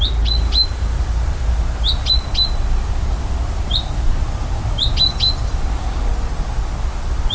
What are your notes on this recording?
This is the sound of Julia Desch's meadow in the summertime when she was still at Beech Hill Farm. This is the place where I discovered how important it is to care about wool and where it's from, and these are her sheep baa-ing along with the birds.